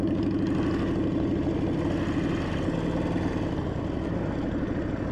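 Harley-Davidson Sportster 1200's air-cooled V-twin idling steadily while the motorcycle is stopped.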